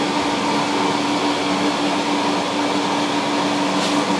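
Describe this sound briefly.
Steady mechanical hum of a fan-driven machine running, with a constant low tone, heard in a small tiled room.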